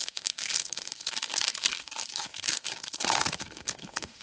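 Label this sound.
foil wrapper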